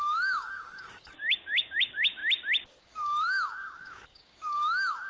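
A bird singing: runs of about six quick, sharply falling chirps, alternating with a lower whistled phrase that rises and falls.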